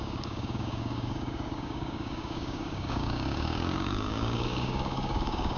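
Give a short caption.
A 1998 Kawasaki KLR 250's single-cylinder four-stroke engine, heard from on the bike, pulling away from a stop and riding on.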